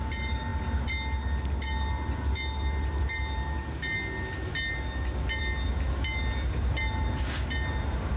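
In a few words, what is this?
locomotive bell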